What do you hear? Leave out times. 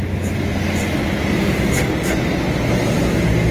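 Airbus A321's IAE V2500 jet engines running with a loud, steady rumble as the airliner rolls along the runway for takeoff.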